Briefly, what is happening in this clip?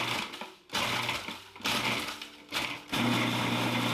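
Food processor pulsing toasted bread into breadcrumbs: a few short bursts of the motor.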